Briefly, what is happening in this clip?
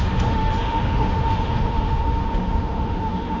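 Electric scooter's motor whining at a steady pitch while riding, over low rumble from tyres on concrete and wind on the microphone.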